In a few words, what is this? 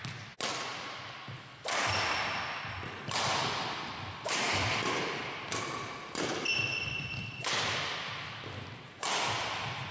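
badminton racket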